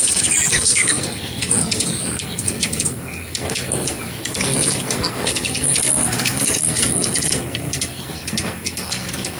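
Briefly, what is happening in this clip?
Many hummingbirds chipping at window feeders.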